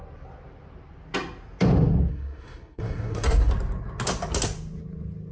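An interior door pushed shut, a light click and then a heavy thud as it closes. Then a window is pushed closed with a low thump, and its handle turned with two sharp clicks near the end.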